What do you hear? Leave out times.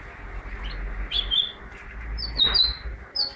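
Male house finch singing in a cage: short bursts of quick, high chirping notes.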